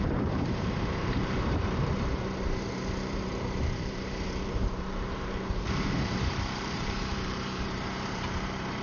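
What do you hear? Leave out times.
An engine running steadily at a constant speed, with an even hum throughout.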